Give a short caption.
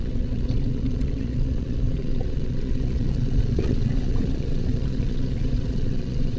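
A motor boat's engine idling steadily, a low, even hum.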